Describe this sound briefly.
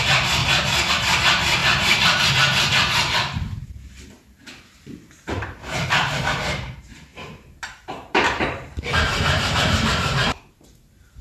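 Irregular scraping and rubbing noises.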